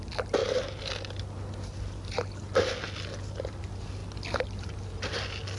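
Lake water sloshing and splashing in short, irregular bursts around an angler wading in chest waders, over a steady low hum.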